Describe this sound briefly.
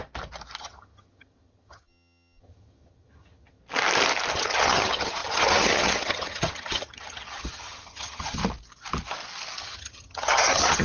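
Plastic bagging and release film being peeled off a carbon fiber part and crumpled.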